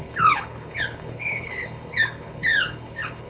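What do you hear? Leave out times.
Newborn puppy squeaking.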